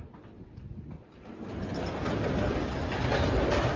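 Metal roll-up door rattling as it is raised, starting about one and a half seconds in.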